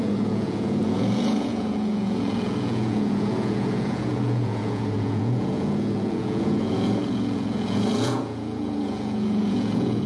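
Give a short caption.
Chevrolet Silverado Z71 pickup with an aftermarket performance exhaust, the engine running at idle with the revs rising and falling several times.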